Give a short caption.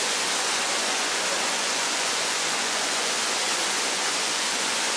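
Steady rush of water from small waterfall cascades spilling over rock ledges into a pool.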